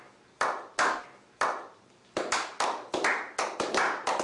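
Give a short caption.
Slow clap.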